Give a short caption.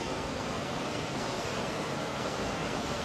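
Heavy ocean surf breaking over rocks.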